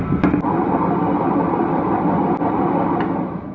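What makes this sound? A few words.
mixer grinder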